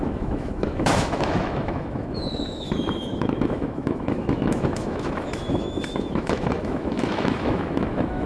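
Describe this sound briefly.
Fireworks and firecrackers going off: a steady run of bangs and crackling.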